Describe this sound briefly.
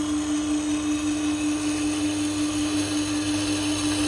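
Tormek T-8 wet sharpening machine running with a steady motor hum while a carving axe's bevel is ground against the turning wet stone.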